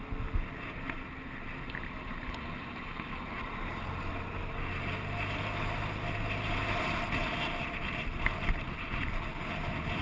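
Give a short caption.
Steady wind and road noise from a camera riding on a moving vehicle in traffic.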